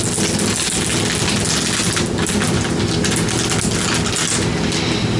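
The clear plastic top sheet covering a diamond painting canvas crinkles as hands lift and smooth it, giving a quiet run of irregular crackles.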